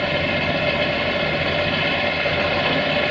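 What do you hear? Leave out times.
Diesel engine of a UAM215-MB rail draisine idling with a steady, even hum.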